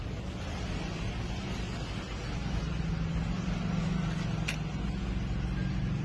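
A motor running with a steady low hum, and a single sharp click about four and a half seconds in.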